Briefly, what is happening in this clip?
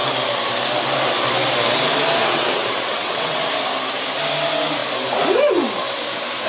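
Parrot AR.Drone quadcopter flying indoors, its four rotors giving a loud, steady whirring buzz.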